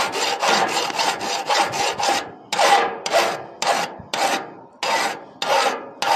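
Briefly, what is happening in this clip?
Hand file rasping along the edge of a steel knife blank in repeated strokes.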